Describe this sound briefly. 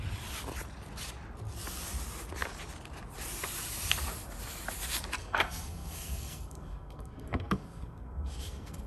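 Paper backing and transfer tape of a vinyl graphic rustling and rubbing under hands as it is peeled and smoothed onto a hood, with scattered small clicks.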